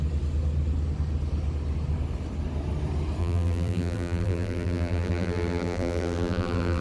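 Tour coach driving past close by, with a steady low engine drone; its noise grows fuller a couple of seconds before the end.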